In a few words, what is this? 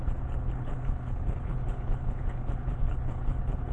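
boat motor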